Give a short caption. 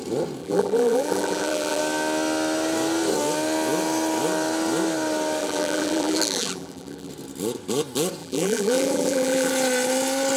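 Two drag-race motorcycles doing burnouts one after the other.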